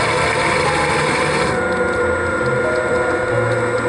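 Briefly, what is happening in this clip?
Brushless thruster motors of a TrenchRover 110 underwater ROV running, heard underwater: a steady mechanical whine with thin high tones.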